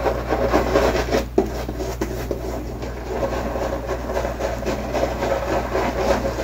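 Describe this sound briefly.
Omega Pro 48 boar-bristle shaving brush scrubbing glycerin soap lather into a beard, heard as faint, irregular bristly scratching and rubbing.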